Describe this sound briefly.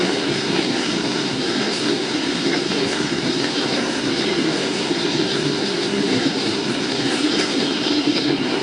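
Diesel locomotive hauling a long freight train approaches and passes close by, growing louder.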